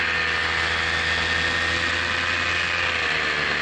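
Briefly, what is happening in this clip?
Paramotor engine running steadily in flight.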